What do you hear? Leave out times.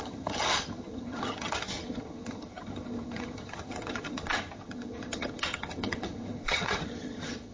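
Hands handling a quadcopter's moulded plastic packaging tray and its parts: scattered light clicks and rustles.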